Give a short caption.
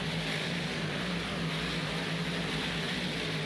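Pack of big-block V8 dirt modified race cars running hard through a turn on a dirt oval, close by. The engines make a loud, continuous drone that wavers slightly as cars pass.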